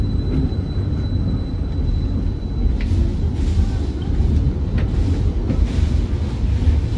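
Stadler Variobahn tram pulling away from a street stop: a steady low running rumble, with a few sharp clicks and knocks of the wheels on the rails from about two and a half seconds in.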